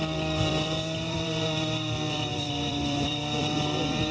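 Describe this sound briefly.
Two-stroke chainsaw cutting into an upright log in chainsaw carving.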